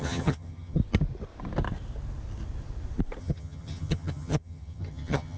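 Plastic air filter frame and airbox housing knocking, clicking and scraping in a quick irregular run as they are pushed and worked into alignment by hand, over a low rumble.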